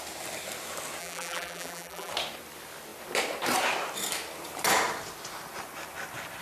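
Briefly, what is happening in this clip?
Steel trowel scraping and rubbing over thinset and Kerdi waterproofing membrane, pressing the band into the mortar at a bench corner to squeeze out air and excess thinset. The strokes are irregular.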